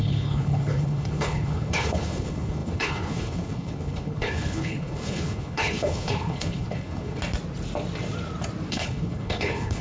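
Popcorn stirred with a wooden spatula in an aluminium pot: irregular knocks and scrapes against the pot, several with a short metallic ring.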